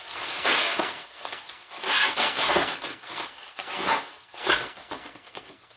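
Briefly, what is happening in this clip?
Plastic bubble wrap crinkling and rustling in irregular bursts as it is pulled and torn open by hand to free a long lightsaber blade, with two brief pauses.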